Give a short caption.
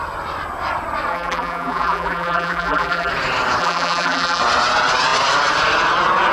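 A radio-controlled model Cougar jet flying past with a rushing jet sound.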